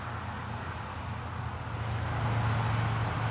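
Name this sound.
road traffic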